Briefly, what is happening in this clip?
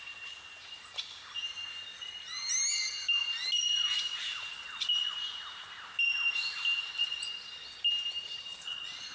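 A colony of bell miners (bellbirds) giving their ringing, bell-like 'tink' calls. Many birds overlap into an incessant, windchime-like chorus.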